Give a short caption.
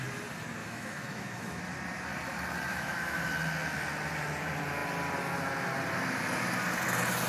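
Racing kart engines lapping a circuit, the engine note rising and falling in pitch as karts pass.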